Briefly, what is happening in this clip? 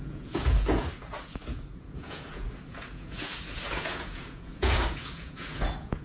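Groceries being put away on pantry shelves by hand.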